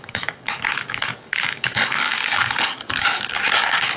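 Irregular clicking and crinkling of clear plastic toy packaging as a small toy figure is worked free of it by hand.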